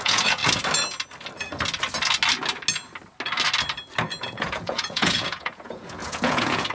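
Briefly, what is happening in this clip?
Hand ratchet winch (come-along) cranked in repeated strokes, its pawl clicking and rasping with metal scraping, as it drags a heavy aluminium longline reel up into a pickup bed.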